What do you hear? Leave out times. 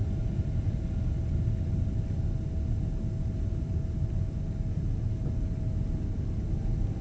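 Cabin noise of a Boeing 777-300 at takeoff thrust as it lifts off and climbs: a loud, steady low rumble from the jet engines and airflow.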